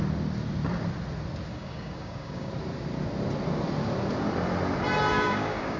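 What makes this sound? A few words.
traffic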